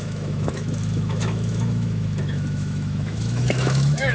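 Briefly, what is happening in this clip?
Off-road 4x4 engines running at low revs, the pitch stepping up and down as the vehicles crawl over boulders, with a few indistinct shouts.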